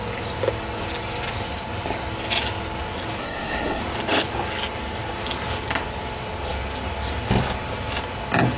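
Steady low outdoor hiss with a few light scattered clicks. About three-quarters of the way in comes one sharper, louder click as the door latch of a white BMW 3-series coupe is pulled open.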